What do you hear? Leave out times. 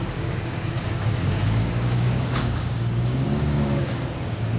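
Flatbed tow truck's engine running steadily, a continuous low hum.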